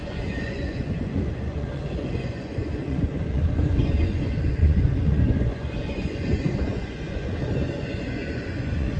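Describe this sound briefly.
CN intermodal freight train rolling slowly past: a steady rumble of wheels on rail, with high-pitched wheel squeal coming and going over it.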